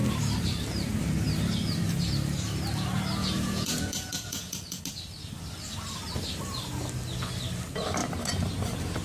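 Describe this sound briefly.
A metal spoon stirs steaming cooked purple glutinous rice in a large aluminium pot.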